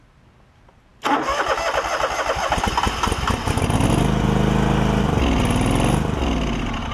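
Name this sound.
lawn tractor engine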